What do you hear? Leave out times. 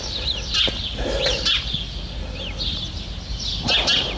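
Small birds chirping and twittering in many short, quick, falling chirps.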